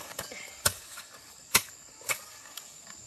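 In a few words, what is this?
chopping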